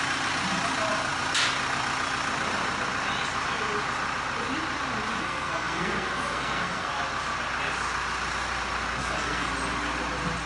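Steady hum of an engine running in the background, with faint distant voices and one sharp click about a second in.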